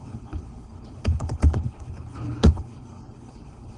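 Computer keyboard typing: a quick run of several keystrokes about a second in, with single taps before and after.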